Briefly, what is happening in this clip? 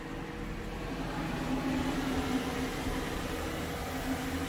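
A car's engine running and its tyres rolling at low speed, heard from inside the cabin as the car pulls forward.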